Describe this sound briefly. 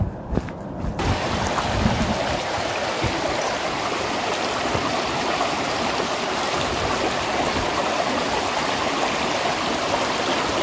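A few footsteps on a gravel trail.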